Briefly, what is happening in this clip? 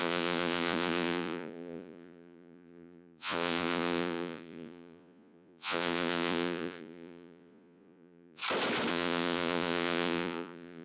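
Light clicks and knocks of a .303 Lewis light machine gun being handled with its pan magazine fitted.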